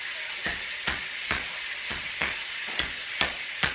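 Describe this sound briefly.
A knife chopping on a cutting board.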